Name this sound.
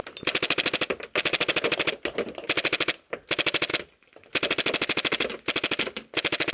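paintball gun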